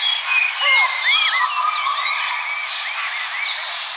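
A chorus of animal calls: many short, overlapping chirps that rise and fall in pitch, over a steady hiss.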